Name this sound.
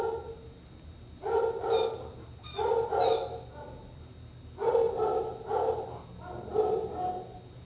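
dog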